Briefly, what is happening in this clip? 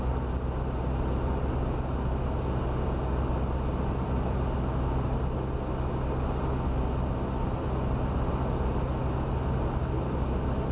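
Engine and propeller of a small high-wing training aeroplane in flight, a loud steady drone heard from inside the cabin.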